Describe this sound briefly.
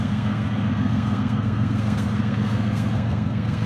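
Freight train of covered grain hopper cars rolling past with a steady rumble of steel wheels on rail.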